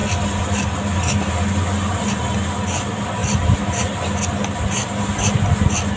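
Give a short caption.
Scissors cutting through cloth in a steady run of short snips.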